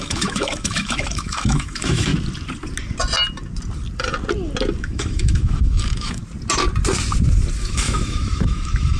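Handling of kettles and a water jug at an open wood fire: scattered clinks and a few sharp knocks as a plastic water jug is set down and a black metal kettle is placed on the iron grate over the flames.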